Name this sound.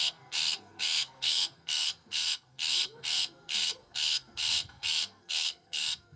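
shrike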